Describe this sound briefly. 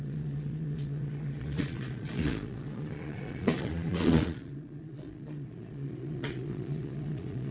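Interior of a city public transport vehicle.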